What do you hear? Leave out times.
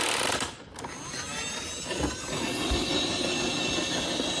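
Battery-powered toy garbage truck with small plastic bins: clicks and knocks of plastic being handled.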